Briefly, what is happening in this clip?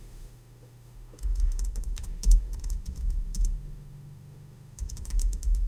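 Computer keyboard typing close to the microphone in several runs of rapid keystrokes with short pauses between, over a steady low hum.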